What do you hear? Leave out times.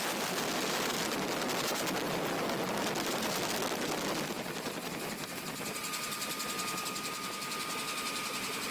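Helicopter heard from inside the cabin, its engine and rotor running steadily with a steady high whine.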